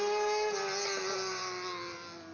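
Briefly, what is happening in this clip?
Race cars' engines revving hard and changing gear as they pass, rising in pitch and dropping at each shift. It comes in several short clips joined by abrupt cuts.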